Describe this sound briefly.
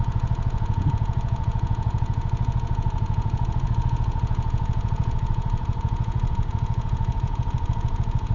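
A vehicle engine running steadily, a low rumble with a constant high-pitched whine over it.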